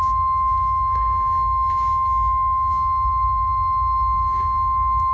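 NOAA Weather Radio 1050 Hz warning alarm tone sent in a Required Weekly Test: one steady tone held without a break, played through a Motorola weather radio's speaker.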